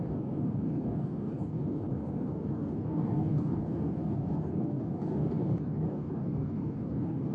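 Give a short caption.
Airbus A350-900 cabin noise on final approach: a steady, deep rush of Rolls-Royce Trent XWB engines and airflow heard from a window seat, with a few brief swells.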